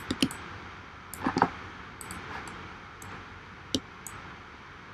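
About seven faint computer mouse clicks, scattered and some in quick pairs, as values are adjusted in the 3D software.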